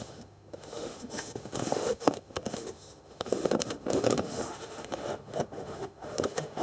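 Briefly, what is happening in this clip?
Packaging handled during an unboxing: a cardboard box scraping and a plastic bag crinkling, with scattered knocks and clicks.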